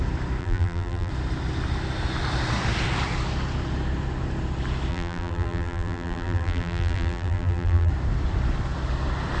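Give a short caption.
Steady engine and road rumble of a vehicle driving along a mountain road.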